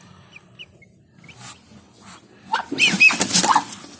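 A few faint short peeps, as from newly hatched Muscovy ducklings, then near the end a loud, noisy burst of animal calls and hiss lasting about a second.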